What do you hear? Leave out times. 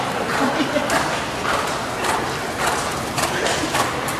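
A horse's hoofbeats cantering on dirt arena footing, with voices of people talking in the background.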